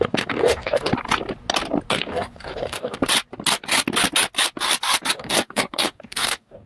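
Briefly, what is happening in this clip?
Plastic timing belt covers being handled and pressed into place on a Subaru EJ25 engine, with scattered knocks, scrapes and clicks of plastic on metal.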